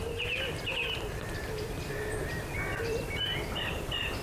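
Small birds in the trees calling in short, repeated chirps, coming faster and more regularly in the second half, over a lower wavering note. A single sharp knock right at the start.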